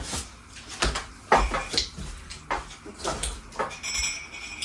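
Spoons clicking against bowls and bowls set down on a glass-topped table: a scatter of short, light knocks, several of them a second apart, with a few low thumps.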